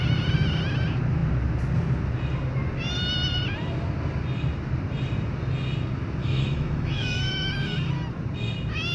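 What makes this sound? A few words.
kitten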